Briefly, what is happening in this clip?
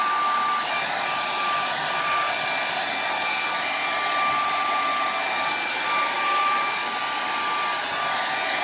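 Handheld hair dryer running steadily, drying wet paint: a rush of air with a steady high whine.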